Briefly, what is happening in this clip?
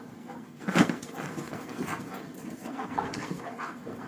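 A dog panting during rough play with a cat.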